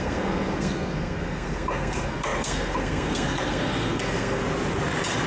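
Scattered sharp metal clicks and taps, about nine of them, from hands working tools and parts in a tractor's engine bay, over steady background noise.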